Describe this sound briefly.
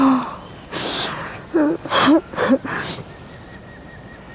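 A woman sobbing: short wailing moans broken by gasping, wheezy breaths, in several bursts.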